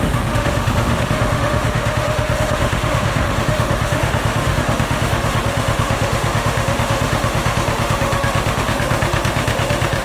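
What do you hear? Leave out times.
John Deere B's two-cylinder engine running steadily while the tractor drives along, its exhaust giving an even, rapid popping beat with a steady whine above it.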